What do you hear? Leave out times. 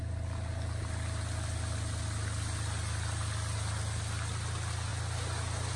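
Off-road vehicle's engine running with a steady low drone as it drives along a muddy, waterlogged dirt track.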